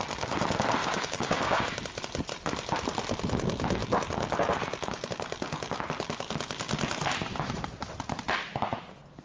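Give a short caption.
Paintball markers firing in dense, rapid strings from several players at once.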